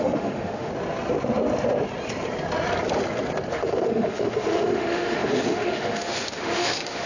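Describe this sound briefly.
Traxxas TRX4 RC rock crawler climbing over boulders: its rubber tyres and chassis scraping, grinding and knocking on the stone in several irregular bursts.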